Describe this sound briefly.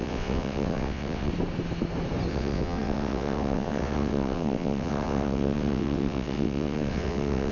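Kawasaki Z1000SX's inline-four engine running at highway speed, its note drifting slowly up and down with the throttle. A steady rush of wind and road noise runs under it.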